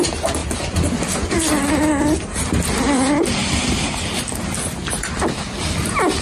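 Young puppies whining and squeaking: a short squeak near the start, two longer wavering whines around one and a half to three and a half seconds in, and a sharp falling squeak near the end.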